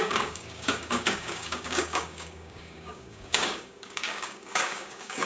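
Frozen food packages being knocked and set down on freezer shelves and plastic bins: a string of irregular clunks, clacks and rustles. A low hum underneath stops about three seconds in.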